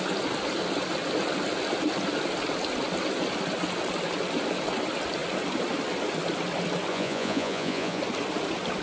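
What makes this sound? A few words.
stream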